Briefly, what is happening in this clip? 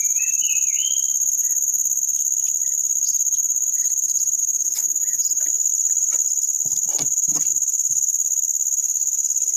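Steady, high-pitched drone of insects in the rainforest.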